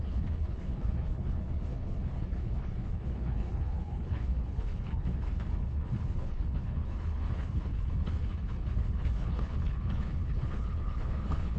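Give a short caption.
Cabin noise inside an Embraer ERJ-145: a steady low rumble from its rear-mounted Rolls-Royce AE3007 turbofans and the airframe, growing slowly louder.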